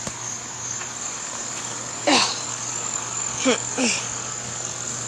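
Crickets chirping in a steady high-pitched drone. Three short falling calls come through about midway.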